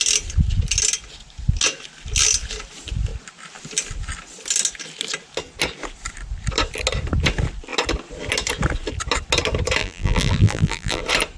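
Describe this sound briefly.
Ratchet wrench clicking in runs of strokes as it turns the tensioning bolt to tighten a bandsaw mill blade, with some dull knocks of metal handling.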